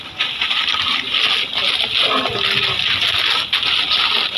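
Plastic snack packets crinkling and rustling as they are handled and put into a plastic shopping basket, full of small crackles and clicks, with a couple of soft knocks near the end.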